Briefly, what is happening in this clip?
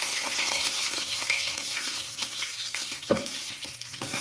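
Food sizzling in hot fat.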